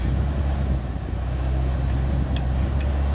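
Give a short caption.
Jeep Wrangler engine running at low, steady revs while crawling up a rock ledge.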